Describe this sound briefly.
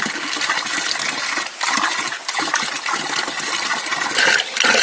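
Water running from a pipe spout and splashing onto a stone slab and over chayote roots as they are rinsed and rubbed by hand, with short splashes and knocks as the roots are handled.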